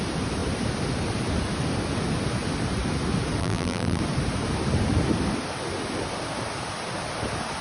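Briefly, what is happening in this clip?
Cascading waterfall: white water rushing steadily over rock ledges.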